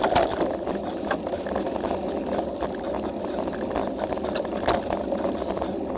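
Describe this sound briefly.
Mountain bike riding fast down a bumpy dirt trail, heard from a camera mounted on the bike: a steady rumbling rush of tyres and air, broken by many short knocks and rattles as the bike jolts over the ground.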